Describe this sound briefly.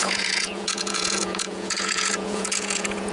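Hand ratchet and socket clicking and metal tools clinking while the engine cover bolts are undone and the plastic cover is lifted off, irregular sharp clicks and knocks throughout over a steady low hum.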